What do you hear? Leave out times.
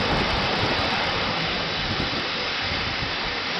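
Rhaetian Railway passenger train running, heard from an open coach window: a steady, loud rush of wheels on rails and air.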